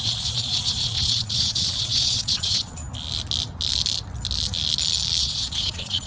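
Chorus of insects trilling steadily in a high band, dipping briefly a few times, over a faint low rumble.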